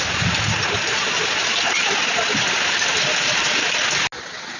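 Steady rain falling, with water streaming off the edge of a corrugated roof and scattered drips. A little after four seconds in it drops suddenly to a quieter, even hiss.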